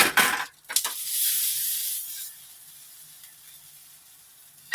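Nori-wrapped chicken mince rolls frying in oil in a frying pan as the lid comes off: a clatter of handling, then a high sizzle for about a second and a half that dies away. Another clatter of the pan near the end.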